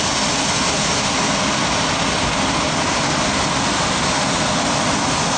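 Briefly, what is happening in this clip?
Twin Rolls-Royce Trent XWB-84 turbofans of an Airbus A350-900 running at taxi power.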